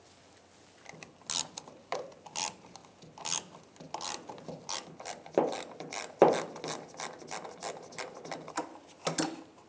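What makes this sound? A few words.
ratchet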